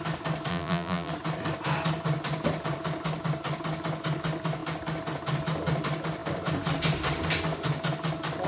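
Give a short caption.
CNY computerized embroidery machine stitching steadily at speed, with a rapid, even ticking of the needle over the hum of its motor. It is test-stitching a design with its covers off after a repair for stopping mid-stitch, and runs without stopping.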